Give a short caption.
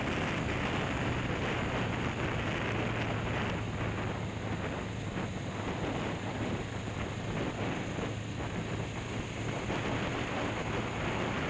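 Wind rushing and buffeting over the microphone of a Honda CB500 motorcycle cruising at a steady speed, with the parallel-twin engine's steady low hum underneath.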